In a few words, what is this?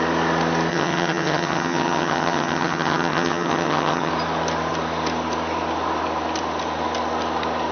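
model train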